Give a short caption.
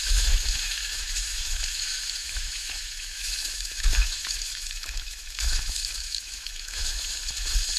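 Boots crunching and sliding down loose scree: a steady gritty hiss, with a few sharper clacks of stones.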